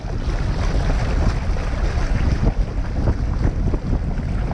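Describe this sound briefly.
Water rushing and splashing along a Westerly Fulmar yacht's hull as its bow wave breaks under way, with wind buffeting the microphone.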